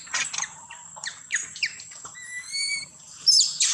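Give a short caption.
Baby macaque crying: short, high-pitched rising squeals and louder shrill bursts, repeated.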